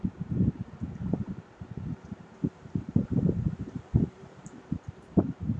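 Irregular low rustling and soft bumps, with an occasional sharper click: handling noise picked up by the microphone while writing with a stylus on a tablet.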